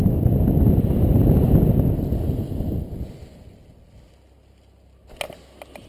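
Wind rushing over the paraglider pilot's camera microphone as he glides in to land, dying away about three seconds in as he slows to touch down. A few light knocks near the end.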